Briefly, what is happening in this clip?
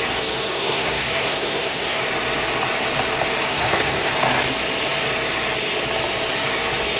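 Shark vacuum running with its crevice tool: a steady rush of suction with a motor whine, and scattered crackling clicks of confetti and glitter being sucked up the nozzle.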